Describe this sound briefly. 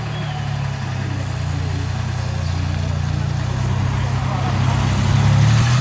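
Renault Alpine sports car engine running as the car pulls away and accelerates, its pitch rising with the revs.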